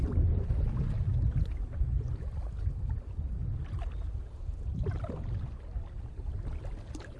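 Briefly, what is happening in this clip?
Kayak paddling.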